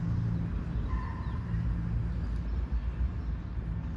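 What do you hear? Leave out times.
City park ambience: a steady low rumble of traffic from the surrounding streets, with a few brief bird chirps over it.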